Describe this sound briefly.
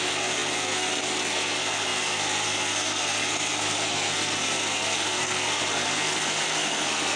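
A 1940s Ford tractor's four-cylinder engine running at a steady low speed. It grows slowly louder as the tractor draws near and pulls up close.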